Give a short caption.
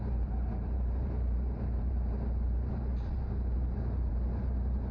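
Large machinery running with a loud, steady, low drone and a deep, unchanging hum. A few faint ticks sound now and then.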